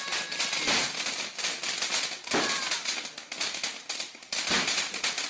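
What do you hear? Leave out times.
Ground fountain firework spraying sparks with a dense, rapid crackling, a few louder pops standing out among it.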